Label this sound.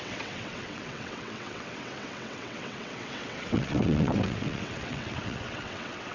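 rain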